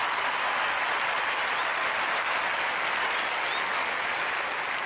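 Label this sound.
applause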